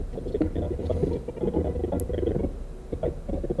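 A video's soundtrack playing back faintly through computer speakers from an editing timeline, heard low and muffled with little above the bass.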